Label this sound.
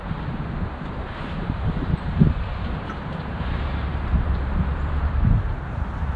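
wind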